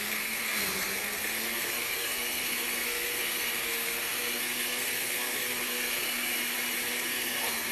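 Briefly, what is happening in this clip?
Countertop blender running on high, churning frozen pineapple, vanilla ice cream and pineapple juice.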